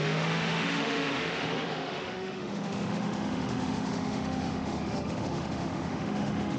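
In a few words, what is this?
race car engine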